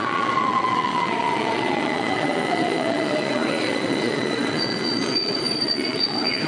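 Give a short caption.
Steady rumbling hum of a London Underground Victoria line 2009 Stock train standing at the platform with its doors open.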